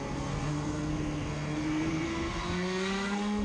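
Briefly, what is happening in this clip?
Onboard sound of a Sirio TT85 100cc two-stroke kart engine racing, its revs rising and falling over and over as the kart slows for corners and accelerates out of them.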